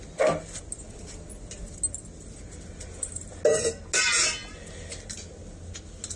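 Metal vessels clinking and knocking as they are handled: one knock about half a second in, then a louder clink with a short ringing rattle a little past the middle.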